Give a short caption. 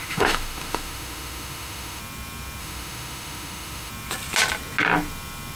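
Scissors snipping strands of red crystal flash.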